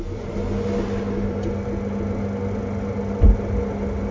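Worcester Bosch Greenstar 4000 combi boiler starting up about half a second in, its fan running with a steady hum, as it fires to heat water for a tap opened elsewhere in the house. A single low thump about three and a half seconds in.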